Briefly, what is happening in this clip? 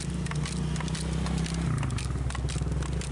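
High-pressure hand pump being worked up and down to charge an air rifle, with a quick, uneven run of sharp clicks and knocks.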